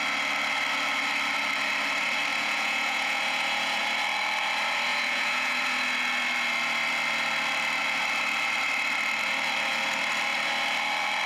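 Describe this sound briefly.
Suzuki Gladius 645 cc V-twin motorcycle engine running steadily on a downhill ride, its pitch drifting slowly up and down as the speed changes, heard from the rider's head-mounted camera.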